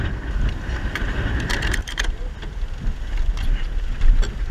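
A yacht's sheet winch ratcheting as it is tightened, with a quick run of sharp clicks about one and a half seconds in and a few single clicks later. Under it is a steady rush of wind and water past the racing yacht.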